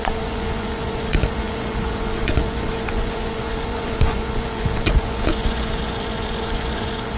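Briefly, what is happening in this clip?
Computer mouse buttons clicking: sharp single clicks at irregular intervals, some in quick pairs, over a steady low electrical hum.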